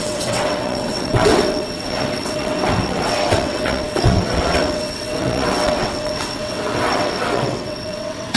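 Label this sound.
electric motor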